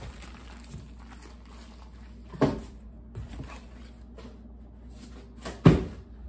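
Cardboard box and shrink-wrapped ammunition packs being handled: faint rustling, with two thuds about three seconds apart, the second one, near the end, the louder.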